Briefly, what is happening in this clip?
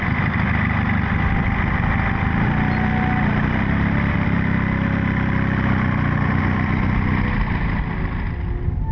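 Valach VM120 B2-4T, a four-stroke twin-cylinder model aircraft engine with a single muffler, running steadily on the ground.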